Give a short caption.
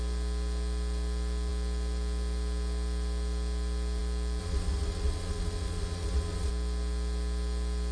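Steady electrical mains hum, a low buzz with a ladder of higher overtones.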